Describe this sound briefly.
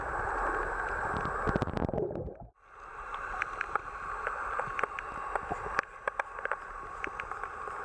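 Sound picked up by a waterproof compact camera held underwater in shallow beach water.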